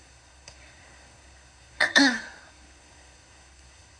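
A young woman coughing once, a short sharp cough about halfway through.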